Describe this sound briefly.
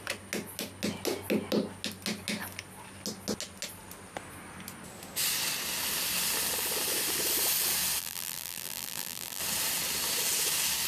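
Sand-casting a lead motorcycle: a quick run of sharp wooden knocks as the model is tapped into the sand.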